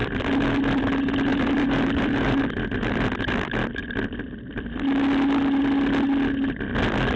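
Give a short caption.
Riding noise from a camera mounted on a mountain bike on a rough dirt road: steady wind and rattle on the microphone, with occasional knocks from bumps.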